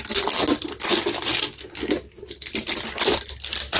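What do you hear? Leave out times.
Clear plastic shrink-wrap being torn and crumpled off a metal collector tin.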